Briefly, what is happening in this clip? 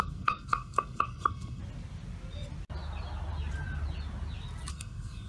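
Large knife chopping on a round wooden cutting board, sharp knocks.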